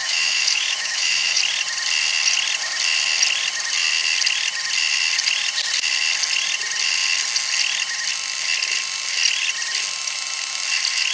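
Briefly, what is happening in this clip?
Flashforge 3D printer at work: its stepper motors whine in short tones that step up and down in pitch as the print head moves.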